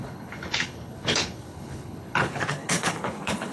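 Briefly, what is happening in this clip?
A Phillips screwdriver unscrewing small screws from the plastic housing of a Vortex floor fan.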